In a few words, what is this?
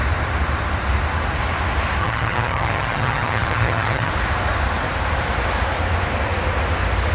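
road traffic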